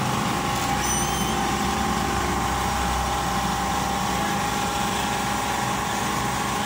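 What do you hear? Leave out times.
Office photocopier running steadily, a constant mechanical hum with a steady high tone.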